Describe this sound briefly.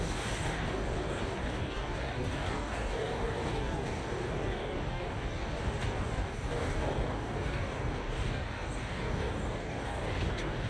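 Covered hopper wagons of a long freight train rolling past at close range: a steady noise of steel wheels running on the rails.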